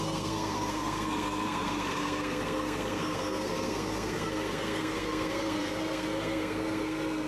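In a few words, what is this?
tractor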